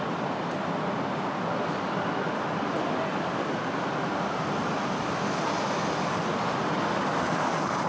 Post Office near Market Street. - Alleyway Pulse
Recorded on an Alleyway jsut next to a Post Office in Manchester Town Centre.
16 September 2010, 18:05